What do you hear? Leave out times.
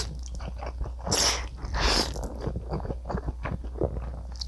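Close-miked eating of thick stir-fried instant noodles (Buldak bokkeum myeon). There are several short, loud slurps at irregular intervals, with wet chewing between them.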